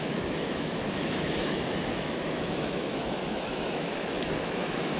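Ocean surf breaking and churning against rocks at the foot of a sea cliff, a steady rushing wash, with wind noise on the microphone.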